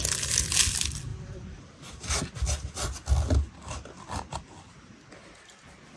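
Scraping and rubbing: one steady scrape lasting about a second and a half, then a run of shorter scrapes and knocks that die away about four and a half seconds in.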